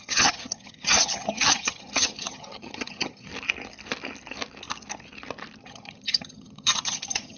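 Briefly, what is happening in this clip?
Close-miked eating sounds: crunchy bites into sauce-glazed fried chicken and wet, sticky chewing, with sharp crackles scattered all through. A faint low hum runs steadily underneath.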